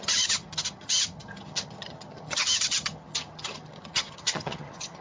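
Cordless drill/driver spinning out the outer clutch cover bolts of a two-stroke dirt bike engine in several short bursts, each bolt run loose in a fraction of a second.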